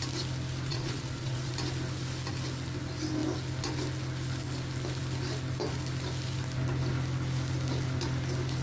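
Chopped onions and ginger-garlic paste sizzling in hot oil in a kadhai while a slotted spoon stirs and scrapes them, with scattered clicks of the spoon against the pan. This is the onions being fried to colour for the chole masala.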